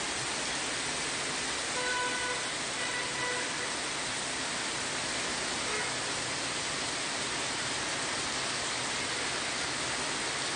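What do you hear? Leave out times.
Heavy rain pouring steadily onto a street and pavement.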